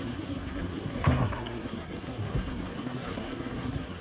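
Water lapping and trickling against a boat's hull, with a brief louder bump a little under one and a half seconds in.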